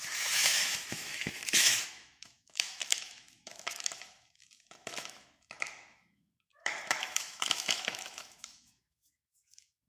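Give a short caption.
Broken slate pencil pieces and chalky shavings clattering and crunching as a hand stirs and scoops through them in a tub, in several bursts with short pauses.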